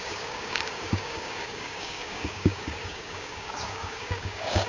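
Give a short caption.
Hands handling blood cockle shells and food, with frequent small sharp clicks and taps of shell against shell and stone, over a steady background hiss.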